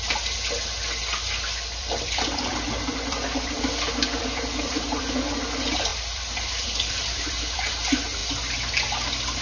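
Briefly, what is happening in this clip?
Kitchen tap running into the sink while hands are washed.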